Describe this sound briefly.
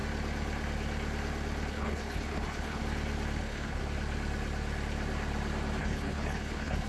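Engine of a TimberKing 2020 portable bandsaw mill running steadily at a constant speed.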